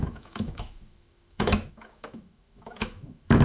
FX SaSc Door 19 Berlin Flat Apartment Bathroom Opem Close 5 Versions
Door 19 Flat Apartment Bathroom Berlin Opem Close 5 Versions
5, Apartment, Bathroom, Berlin, Close, Door, Flat, Opem, Versions